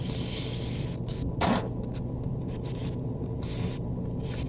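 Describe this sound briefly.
A person biting and chewing a chicken wing.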